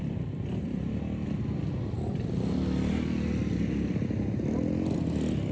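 A group of small motorcycles and scooters riding slowly past at close range. Several small engines run together, their revs rising and falling as the bikes pass.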